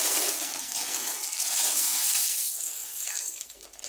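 Crinkly plastic cereal bag rustling as it is handled and tipped, then cereal flakes pouring out into a bowl near the end.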